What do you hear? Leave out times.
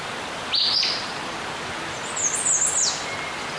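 Outdoor ambience.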